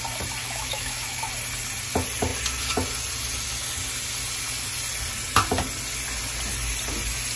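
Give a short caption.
A few knocks and clatter.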